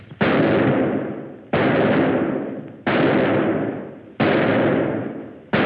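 Five handgun shots fired at a target, evenly spaced a little over a second apart, each a sharp crack trailing off in a long echo.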